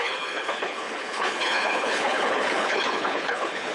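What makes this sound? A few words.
steam train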